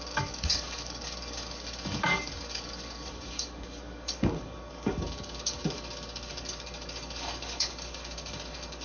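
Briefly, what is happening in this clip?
Scattered soft knocks and taps of a gloved hand and chicken pieces against a ceramic bowl while the chicken is tossed in a corn-starch coating.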